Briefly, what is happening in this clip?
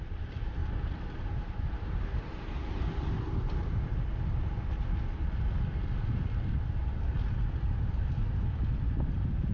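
Wind noise on the microphone of a camera riding along on a moving bicycle: a steady, heavy rush, strongest in the low end. Several brief knocks break through it.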